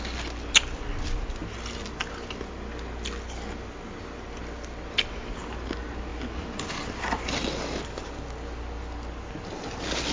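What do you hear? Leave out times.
Frost in a chest deep freezer being scraped and gathered up, crisp crunching and crackling in irregular bursts with scattered clicks, over a steady low hum.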